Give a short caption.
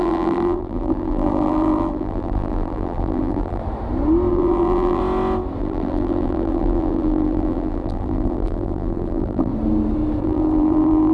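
Aston Martin V8 Vantage's V8 exhaust burbling under way, heard from a microphone in the boot, the car held a gear or two lower than needed to keep the revs up. The engine note climbs and drops repeatedly with the throttle and gear changes, with longer stretches of steady pull in between.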